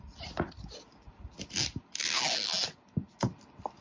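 Plastic wrapping being peeled and torn off a Mini Brands mystery ball: one loud rip about two seconds in lasting under a second, with small crinkles and taps of fingers on the plastic shell around it.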